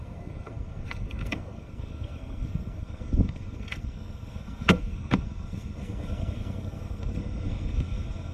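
Scattered sharp clicks and taps, with one duller knock about three seconds in, as fishing tackle is handled on a bass boat's deck, over a low steady rumble of wind on the microphone.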